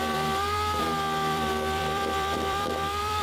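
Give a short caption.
Air-powered sander with an 80-grit disc scuffing a black plastic car part to prepare it for body filler.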